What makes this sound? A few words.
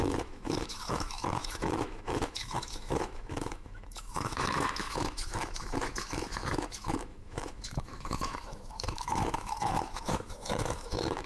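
ice chewing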